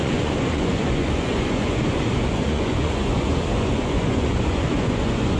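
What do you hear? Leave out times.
Mountain creek water rushing steadily over rocks.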